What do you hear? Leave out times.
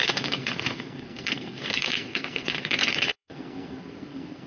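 A spoon scraping in a steel mixing bowl for a moment.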